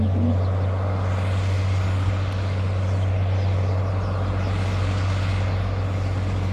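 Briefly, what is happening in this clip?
Tractor engine running steadily under load while ploughing the field, a continuous low drone heard from a distance.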